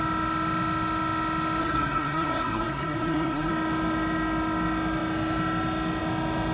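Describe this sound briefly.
Monarch 10EE lathe running with a steady machine whine while a knurling tool rolls a diamond knurl into an aluminum knob blank.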